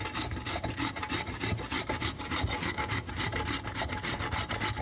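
A raw potato being grated on a stainless steel box grater: quick, even rasping strokes of the potato scraping across the metal teeth.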